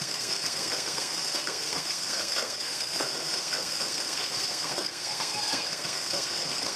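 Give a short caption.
Hailstorm: hail and heavy rain pelting down in a dense, steady patter of many small impacts.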